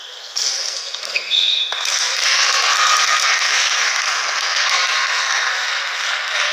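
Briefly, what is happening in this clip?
Shoe squeaks and a ball bouncing on a wooden sports-hall floor during a tchoukball rally.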